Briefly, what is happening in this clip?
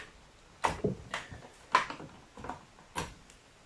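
Scattered, irregular clicks, taps and short scrapes of a screwdriver prying at the plastic and metal casing of an Acer all-in-one PC, working the clipped-in metal trim strip loose.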